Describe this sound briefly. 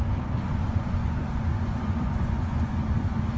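Kobe Port Liner, a rubber-tyred automated guideway train, running at speed, heard from inside the car: a steady low rumble with a faint steady hum above it.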